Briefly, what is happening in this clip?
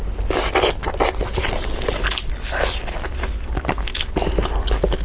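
Close-miked chewing and biting of a braised pork knuckle, with many wet clicking and smacking mouth sounds.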